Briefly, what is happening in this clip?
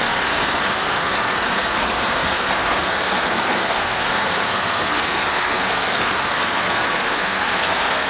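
Heavy thunderstorm downpour: rain pouring steadily onto a flooded street and pavement, an even, unbroken hiss.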